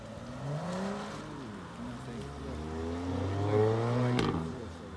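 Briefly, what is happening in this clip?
Cars driving off one after another, their engines revving up and falling back between gears.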